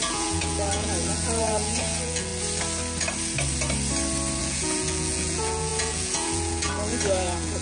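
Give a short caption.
Minced aromatics and sliced ginger sizzling in hot oil in a stainless steel pot, stirred with a metal spoon that clicks and scrapes against the pot many times.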